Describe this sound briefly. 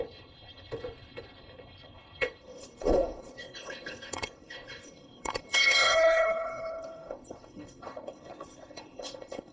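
Metal tools and wheel parts knocking and clicking as a motorcycle front wheel is refitted and its axle nut tightened.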